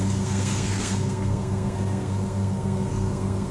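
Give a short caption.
Steady low electrical hum.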